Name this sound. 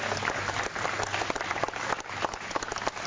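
applause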